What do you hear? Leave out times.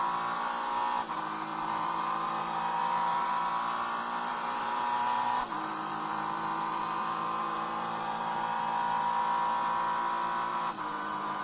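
Acura NSX GT3's twin-turbo V6 heard from inside the cockpit under racing load.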